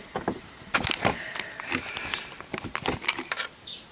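Handling noise as a camera is set down and repositioned: a few sharp knocks and clicks about a second in and again past three seconds, with faint rubbing and rustling between.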